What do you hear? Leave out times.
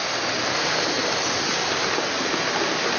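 OO gauge model trains running on the layout's track: a steady rolling rumble of wheels on rail with motor whirr, swelling several times as trains pass close by.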